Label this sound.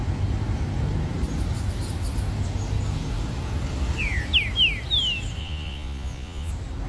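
saltator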